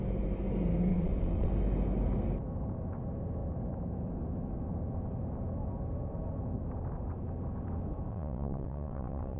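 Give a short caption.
Water noise from swimmers in a sea cave, with a few sharp clicks.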